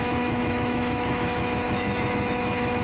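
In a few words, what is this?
broaching machine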